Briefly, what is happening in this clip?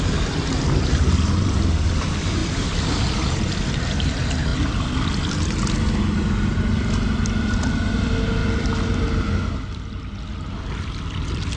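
Floodwater rushing and swirling down a storm drain as leaves and debris are pulled off its grate.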